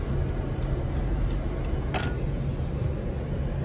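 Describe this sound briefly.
Car running, heard from inside its cabin: a steady low rumble of engine and road noise.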